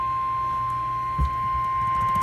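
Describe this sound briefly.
Emergency alert tone for a severe thunderstorm warning: a single steady tone a little above 1 kHz.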